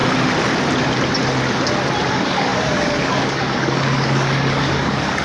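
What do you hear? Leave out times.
Floodwater running along a street, an even rushing hiss of moving water.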